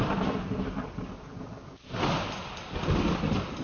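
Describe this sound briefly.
Thunderstorm.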